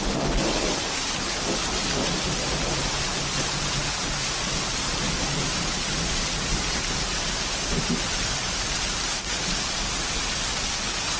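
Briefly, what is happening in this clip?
Steady rain hissing.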